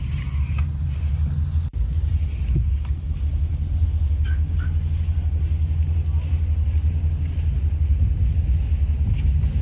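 A steady low rumble with faint scattered ticks.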